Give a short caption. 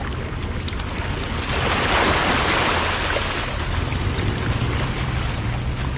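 Off-road vehicle's engine running at low trail speed, with a few slow rises in its hum.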